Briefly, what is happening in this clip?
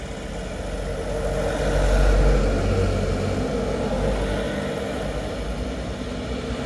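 Road traffic passing: cars, motorbikes and three-wheeler auto-rickshaws going by one after another.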